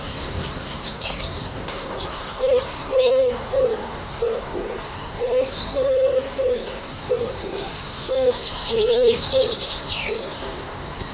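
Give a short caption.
Wild birdsong: scattered short high chirps and a fast trill from small songbirds.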